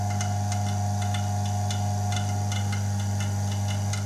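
Homemade Farnsworth-Hirsch-Meeks fusor running at power: a steady hum, broken by irregular sharp ticks several times a second as the plasma sparks, arcing between the inner and outer grids.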